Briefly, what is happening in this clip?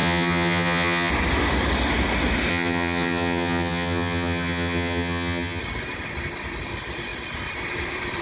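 Freight train cars, covered hoppers and tank cars, rolling past close by.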